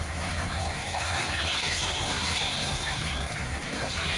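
Shallow stream water running over rocks, with sloshing as the wheels of a 1/12-scale RC crawler drive through it.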